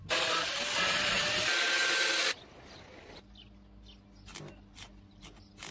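Electric arc welding on a steel chassis tube: a loud, even hiss for about two seconds that cuts off sharply. Then the welder's steady low hum, with a run of sharp clicks as the electrode is scratched against the steel, and the loud hiss of the arc starting again right at the end.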